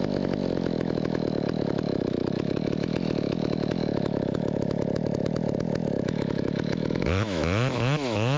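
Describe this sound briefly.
Husqvarna 395XP two-stroke chainsaw with a 32-inch bar cutting through a grand fir trunk under load.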